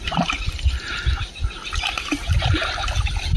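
A hooked fish splashing and thrashing at the water's surface as it is played on a rod, in irregular splashes.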